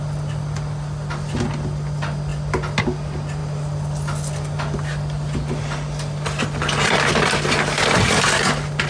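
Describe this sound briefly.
A few light taps and knocks of a knife and red onion on a plastic cutting board, over a steady low hum.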